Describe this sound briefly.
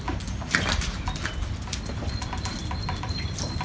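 A pack of German shepherds playing on a wet concrete patio: dog play noises with paws and claws scuffling and clicking on the ground.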